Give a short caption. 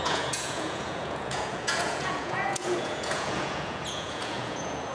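Badminton play echoing in a large sports hall: sharp racket strikes on the shuttlecock and players' footwork on the wooden court.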